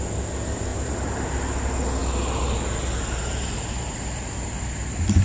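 Insects calling in one steady high-pitched note over a low rumble, with a brief low thump about five seconds in.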